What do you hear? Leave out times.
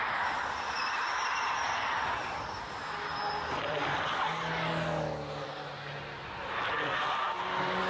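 Cars driving one after another through a bend on a race track, engines running under load and changing pitch.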